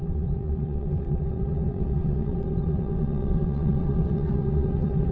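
Cabin sound of an Airbus A320's CFM56 engines at taxi idle, heard from a seat behind the wing: a low rumble with a steady whine of several held tones.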